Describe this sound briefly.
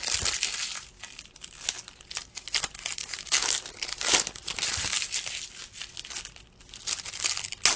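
Foil wrappers of 2017-18 Donruss basketball card packs crinkling and rustling in quick, irregular bursts as the packs are handled and torn open.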